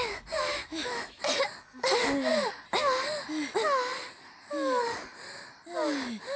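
A voice making short, wordless cries, each gliding down in pitch, about two a second.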